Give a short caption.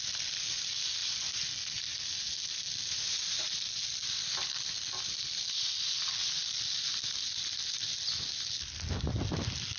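Masala-coated boiled eggs frying in oil on a hot griddle over a wood fire: a steady sizzle with small crackling pops.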